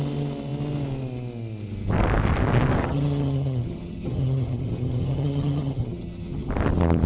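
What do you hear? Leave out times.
Quadcopter's electric motors and propellers whining in a hover, the pitch wavering as the motors speed up and slow down.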